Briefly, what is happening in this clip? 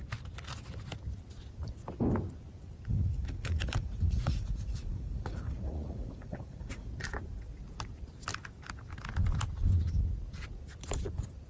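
Plastic pieces of a GAN 356 XS magnetic speedcube being fitted together by hand: irregular light clicks and taps as edges and corners snap into place, with soft handling rubs and a few sharper clicks.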